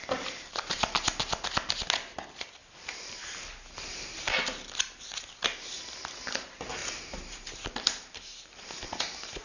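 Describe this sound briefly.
Tarot cards being shuffled and handled by hand.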